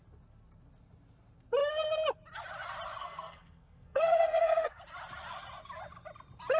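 Three loud, steady-pitched vehicle horn honks. After each of the first two, the flock of wild turkeys answers with a second of massed gobbling.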